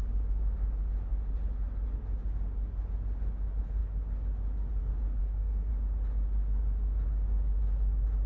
Kennecraig to Port Ellen ferry to Islay ... in motion ... lavalier mics clipped to sandwich box ...